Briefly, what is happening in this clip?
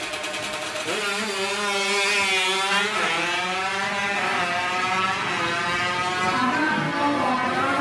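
Tuned Honda Wave drag scooter's engine at high revs during a quarter-mile run.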